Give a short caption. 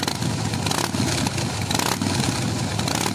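2016 Harley-Davidson Fat Boy's V-twin engine running through a Vance & Hines Big Radius exhaust. It idles steadily.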